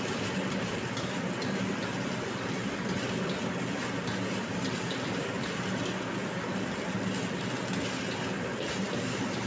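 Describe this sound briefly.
Metal spatula scraping and clattering against a wok as fried rice is stir-fried, over a steady hiss of frying.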